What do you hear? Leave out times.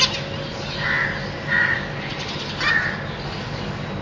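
Zebra finches calling: four short nasal calls spread through.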